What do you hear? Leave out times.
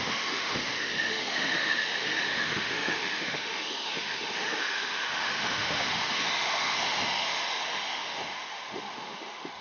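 A freight train hauled by a Class 66 diesel locomotive passes through, its wagons rumbling and clattering over the rails.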